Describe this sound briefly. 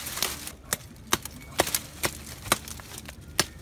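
Machete blade chopping into the woody stem of a small tree.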